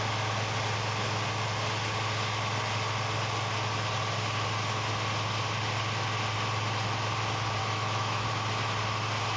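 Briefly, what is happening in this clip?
Combine harvester running steadily under harvest load: a deep, even engine drone over a wash of threshing and chaff-spreading noise.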